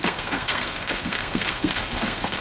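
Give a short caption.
Hand woodblock printing work at the block.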